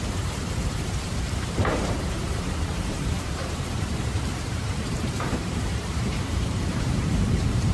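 Steady rain falling, a continuous even hiss, with one sharp knock about two seconds in and a few fainter clicks later.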